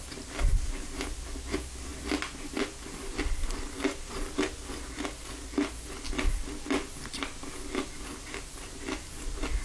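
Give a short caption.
A person biting and chewing dry lumps of edible clay.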